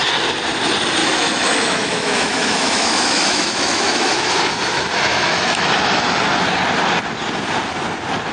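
Twin-engine regional jet passing low overhead on landing approach: a steady jet roar with a falling whine as it goes by, easing slightly near the end.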